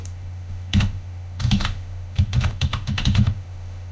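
Computer keyboard being typed on: a single keystroke about a second in, then a quick run of keystrokes, over a steady low hum.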